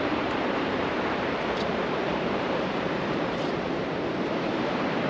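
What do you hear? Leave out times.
Steady rushing noise of a waterfall and river rapids.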